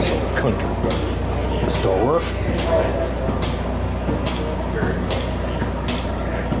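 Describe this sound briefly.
Indistinct voices of people talking in the background over a steady low hum, with a faint regular ticking throughout.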